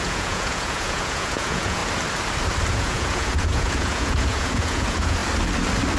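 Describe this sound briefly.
Heavy rain falling with a steady, even hiss.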